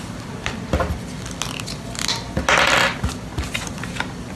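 Handling noises as a card flashcard is taken off a small whiteboard and put down: a few light clicks and taps, and a short scraping rustle about three seconds in.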